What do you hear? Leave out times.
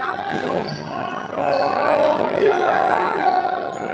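Basketball play in a gym: a ball bouncing on the court floor and sharp squeaks and clicks from the players, with voices calling out over it.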